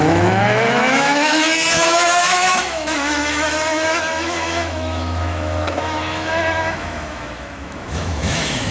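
Sport motorcycle engines accelerating hard: the engine note climbs for about three seconds, drops at an upshift and holds lower as the bike rides off, then another engine revs up sharply near the end.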